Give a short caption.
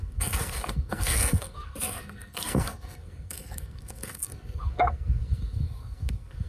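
A knife blade shaving and scraping a fatwood stick, resin-rich pine, into curls and dust: a series of separate scraping strokes with pauses between them.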